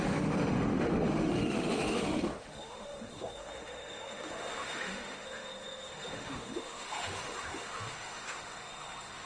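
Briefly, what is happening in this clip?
Sea-Doo Spark jet ski's three-cylinder four-stroke engine running steadily.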